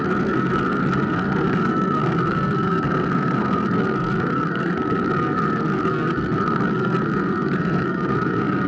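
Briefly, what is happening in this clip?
Bicycle disc brake squealing in a steady high tone under partial braking, which the rider puts down to the Centerlock rotor mounting. Under it runs the loud rushing of semi-metallic brake pads and rolling noise, carried through the frame into the camera mount.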